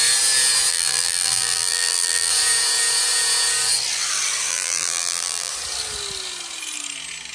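Corded electric sander with 60-grit paper running against the steel side of a narrowboat, sanding off rust. It is switched off about halfway through and its motor winds down with a falling whine.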